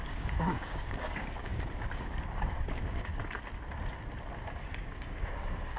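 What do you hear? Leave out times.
Mountain bike ridden along a rough dirt singletrack: a steady rumble of tyres over the trail and wind buffeting the microphone, with scattered clicks and rattles from the bike over bumps.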